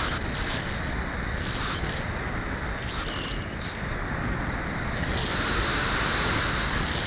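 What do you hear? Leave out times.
Steady rush of wind over the onboard keychain camera of a Cularis RC glider in flight.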